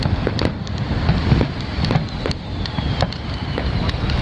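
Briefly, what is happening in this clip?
Aerial firework shells bursting over and over, many sharp bangs and crackles in quick succession.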